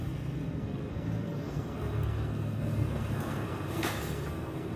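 Small pickup truck's engine running steadily at idle, with a brief clack about four seconds in.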